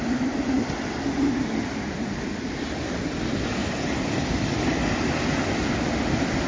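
Wind buffeting the microphone over steady surf from waves breaking on the beach.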